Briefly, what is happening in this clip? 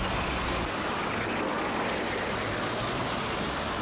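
Small flatbed truck driving across a railway level crossing, its engine and tyres heard as a steady traffic noise.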